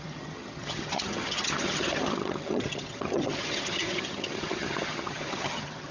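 Handling noises inside a car: a scatter of light clicks, rattles and scuffs with keys jangling, starting about a second in and dying away near six seconds.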